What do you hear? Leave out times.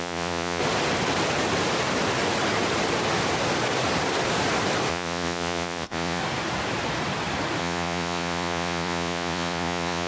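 Fast floodwater rushing over a flooded road and past its guardrails and bridge wall.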